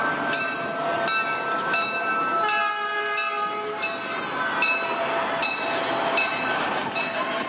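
Budd RDC railcar passing slowly at a level crossing, with the crossing bell ringing about twice a second. Around two seconds in, the railcar's horn sounds once for about a second and a half.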